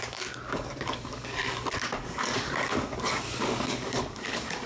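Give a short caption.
Hasbro Battle Masters plastic action figures and their handheld controller bases being handled, giving irregular clicks and clatter of hard plastic.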